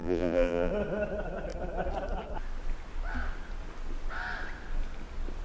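Bird calls: a longer wavering call in the first couple of seconds, then two short calls about a second apart.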